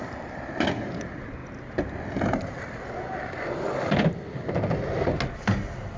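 Skateboard wheels rolling over concrete with a steady rumble, broken by several sharp clacks of boards striking the ground, about one every one to two seconds.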